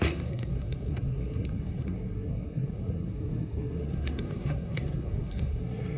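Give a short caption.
A plastic prescription pill bottle handled against a paper pharmacy bag.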